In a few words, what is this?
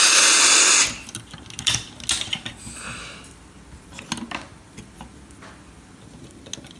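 lego pieces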